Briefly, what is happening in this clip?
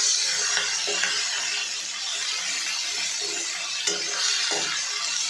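Chopped onion, tomato and dried red chillies sizzling in hot oil in a kadhai as the masala base is sautéed, stirred with a spoon that scrapes and taps against the pan.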